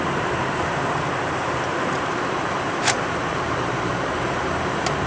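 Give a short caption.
Steady road and tyre noise heard inside a moving car's cabin.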